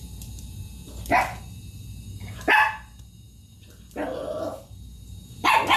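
A dog waiting to be fed, barking single short barks about a second and a half apart; the second bark is the loudest. A longer, lower call comes between the last two barks.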